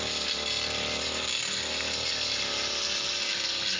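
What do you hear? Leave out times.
Petrol backpack brush cutter running hard as it cuts through thick brush.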